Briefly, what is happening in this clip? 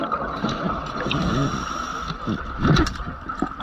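Underwater.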